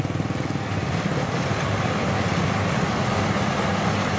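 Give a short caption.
Two Kubota rice combine harvesters, a DC60 following a DC1115, running their diesel engines and cutting and threshing machinery as they harvest.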